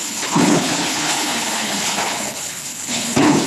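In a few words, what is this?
knocks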